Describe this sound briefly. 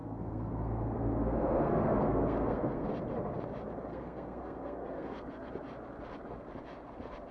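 A motor vehicle passing close by.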